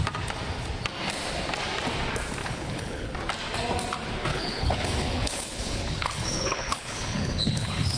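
Floor hockey sticks and a plastic ball clacking on a wooden gym floor during warmup shots, scattered sharp hits echoing in the hall, with a few short high squeaks.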